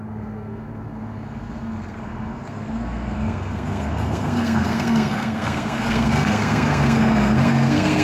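Irisbus Crossway diesel bus pulling away from a stop and driving past close by, its engine growing steadily louder as it accelerates and approaches, loudest near the end as it passes.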